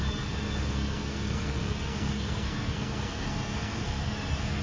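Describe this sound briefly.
Single-engine propeller light airplane's engine and propeller droning steadily in cruise, heard from inside the cabin.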